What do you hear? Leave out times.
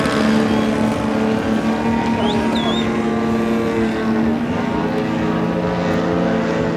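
Model airplane engine droning steadily, its pitch wandering slightly up and down.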